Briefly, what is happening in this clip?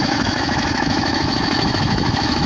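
DT-75 crawler tractor's engine running loud and steady.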